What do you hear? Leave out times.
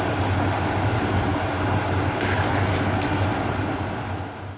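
Steady rumbling of a large pot of rice and chicken stock boiling hard on a high gas flame, with a couple of light clicks from a steel spoon stirring against the pot.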